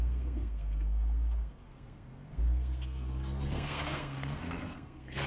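Off-road Jeep engine running at low revs on a trail, with a heavy low rumble that drops away for about a second near the middle. Near the end come two short bursts of rough noise.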